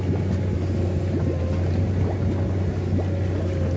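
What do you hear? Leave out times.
Excavator's diesel engine running steadily, a deep even drone.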